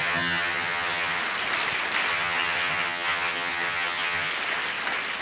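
Congregation applauding steadily, a dense even clapping from many hands.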